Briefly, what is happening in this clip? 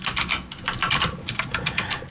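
Typing on a computer keyboard.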